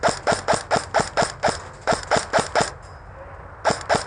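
Airsoft gun fired as quick single shots, sharp snaps at about four to five a second. After a pause of about a second near the end, a few more quick shots follow.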